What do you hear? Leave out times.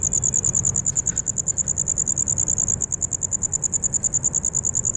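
A cricket chirping.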